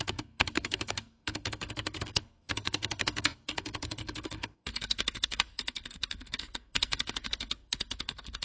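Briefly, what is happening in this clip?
Typing on an Anne Pro 2 60% mechanical keyboard with Kailh Box Brown tactile switches, fitted with an aluminum case and cherry-profile keycaps.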